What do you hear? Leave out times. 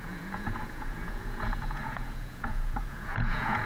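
Dirt bike engine idling, its low pitch wavering, with a few light clicks.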